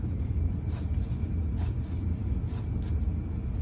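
Steady low hum, with a few faint soft scrapes and taps from the parts of a hand-held demonstration model of a rifling cutter being slid along its frame.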